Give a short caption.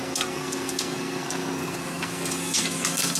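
Volvo excavator running steadily with a low, even engine and hydraulic hum as its gravel-loaded bucket swings over the pool forms.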